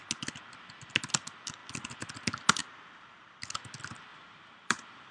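Typing on a computer keyboard: a quick run of key clicks, a short pause, a few more clicks, then one sharper single click near the end.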